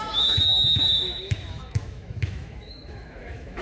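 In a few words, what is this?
volleyball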